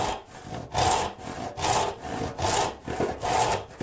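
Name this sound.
hand saw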